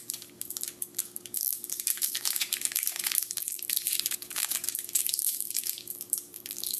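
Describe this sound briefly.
Foil wrapper of a Pokémon Expedition booster pack crinkling and tearing as it is pulled open by hand.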